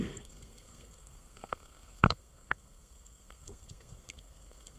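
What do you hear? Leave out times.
Underwater camera audio: a faint steady water hiss with scattered sharp clicks.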